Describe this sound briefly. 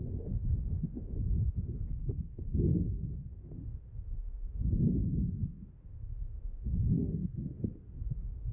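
Underwater sound on a mask-mounted GoPro while a snorkeler swims through a submerged rock tunnel.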